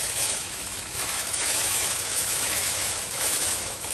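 Tissue paper rustling and crinkling as it is pulled open in a shoebox to unwrap a shoe, in uneven swells, loudest about three and a half seconds in.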